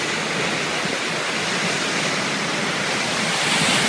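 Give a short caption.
Ocean surf breaking and churning against the shore rocks.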